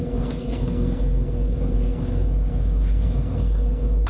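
Steady electrical hum of a plugged-in hot-wire ribbon-sealing machine, a low rumble with a constant buzzing tone over it. A short sharp scratchy noise breaks in near the end.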